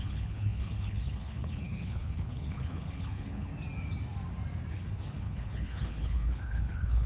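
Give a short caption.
Birds chirping and calling.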